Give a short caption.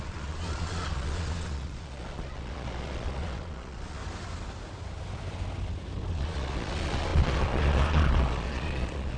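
Wind buffeting the microphone over small waves lapping at the shore.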